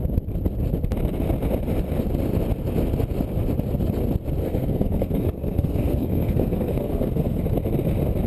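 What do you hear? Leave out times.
Strong wind buffeting the camera's microphone: a loud, steady, fluttering low rumble with no other clear sound above it.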